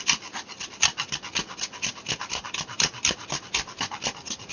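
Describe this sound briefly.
A block of Parmigiano cheese grated on a stainless rasp grater.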